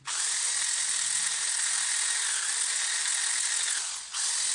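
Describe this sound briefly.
Electric drill fitted with an abrasive disc, used as a makeshift grinder, grinding rust off a steel tap wrench held in a bench vice.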